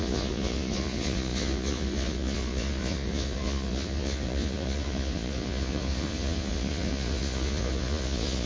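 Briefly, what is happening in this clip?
Freight cars of a Norfolk Southern manifest train rolling past close by: a steady rumble of steel wheels on the rails.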